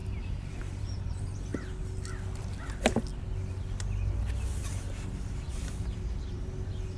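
Crows cawing in the background over a steady low rumble, with one sharp knock about two and a half seconds in.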